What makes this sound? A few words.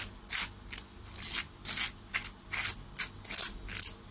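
knife on toast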